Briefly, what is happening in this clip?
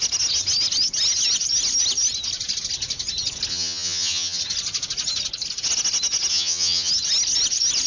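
Bird-lure recording of small birds calling in a dense, noisy chatter, combined with Eurasian tree sparrows squabbling.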